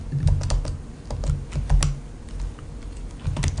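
Typing on a computer keyboard: an irregular series of light key clicks.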